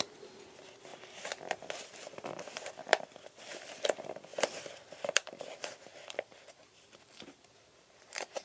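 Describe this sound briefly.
Adhesive tape being pulled, torn and pressed onto a thin clear plastic cup, with the plastic crinkling.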